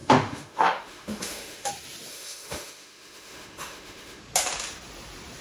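Light knocks and bumps of a bathroom vanity cabinet being shifted into place, several in the first two seconds. Then quieter handling clicks and one sharper knock a little after the middle, as PVC drain fittings and a cement can are handled.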